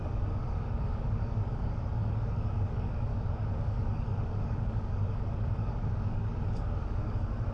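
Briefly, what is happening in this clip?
Peterbilt truck's diesel engine and drivetrain heard from inside the cab while driving, a steady low running sound with cab and road noise.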